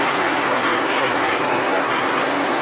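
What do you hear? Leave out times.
Gas pressure washer's small engine running steadily under load, with the hiss of the wand's high-pressure water spray.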